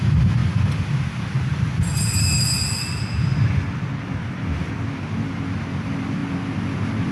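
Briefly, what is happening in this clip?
A steady low rumble of background noise.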